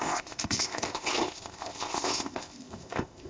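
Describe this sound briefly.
Plastic wrap being cut and torn off a sealed box of trading cards and the box opened: a couple of short scratchy rips early.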